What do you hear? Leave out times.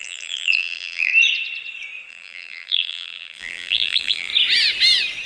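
A small songbird singing continuously: quick whistled notes, sweeps and fast trills in varied, repeated phrases.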